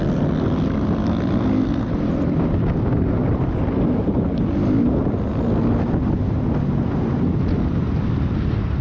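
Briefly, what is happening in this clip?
Dirt bike engine running under throttle through corners, revving up and down in pitch as it accelerates and backs off.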